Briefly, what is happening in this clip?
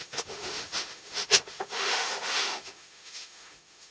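Wooden sled parts of MDF and solid wood rubbing and scraping against each other.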